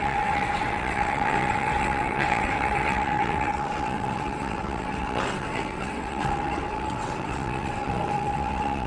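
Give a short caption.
A train passing: a steady rumble with a high, unchanging whine held throughout and a few faint clicks.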